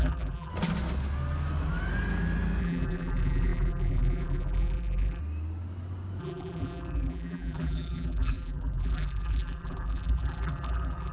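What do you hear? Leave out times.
Electric scooter's motor whining, its pitch rising and falling as the speed changes, over steady wind and road rumble.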